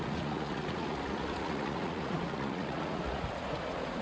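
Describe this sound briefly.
Fast mountain stream rushing over rocks close by: a loud, steady rush of water.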